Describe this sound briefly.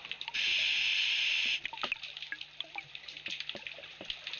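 Scuba diver breathing through a regulator, heard underwater.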